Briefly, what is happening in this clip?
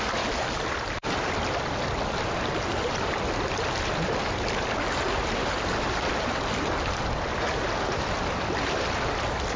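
Steady flowing-water noise like a stream.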